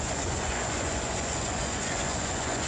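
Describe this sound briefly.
Freight train of autorack cars rolling past at close range: a steady rumble and clatter of steel wheels on the rails, with a thin high wheel squeal.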